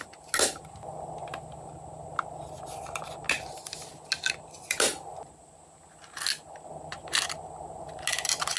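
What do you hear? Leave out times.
Irregular crisp crackles, crunches and clicks as frozen slime cubes are pushed out of a plastic ice cube tray.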